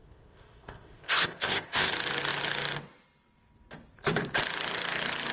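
Milwaukee cordless drill driving screws into a plastic bracket: two runs of about one and a half to two seconds each, with a short pause between them, and a few clicks and knocks before each run as the screws are set.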